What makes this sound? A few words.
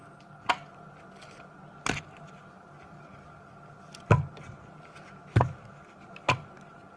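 hand saw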